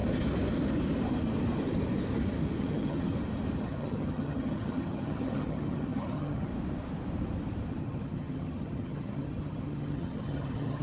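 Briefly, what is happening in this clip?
Freight train cars, tank cars and covered hoppers, rolling past at a grade crossing: a steady rumble and clickety-clack of steel wheels on the rail joints.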